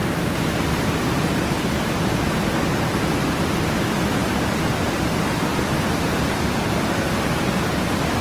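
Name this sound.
rushing water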